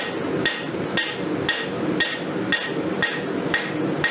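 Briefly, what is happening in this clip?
Hand hammer striking red-hot steel on a Cavalry anvil, drawing out a kukri blade forged from a farrier's rasp.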